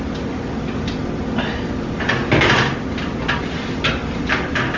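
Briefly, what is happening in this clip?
An oven door is opened and a metal baking sheet of roasted chicken wings is pulled out and set on the glass-top stove.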